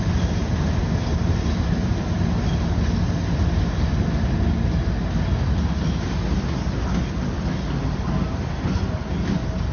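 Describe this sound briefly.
BNSF freight train running alongside, a steady low rumble mixed with the pacing car's road noise.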